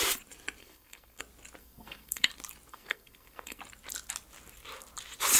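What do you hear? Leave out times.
Close-up eating sounds of a soft bun filled with cream, red bean and rice cake being bitten and chewed: many small wet mouth clicks and smacks.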